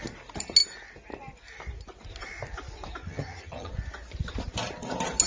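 Nili-Ravi water buffalo moving about on a dirt yard: hoof steps and scuffs, with a few sharp clicks, the loudest about half a second in.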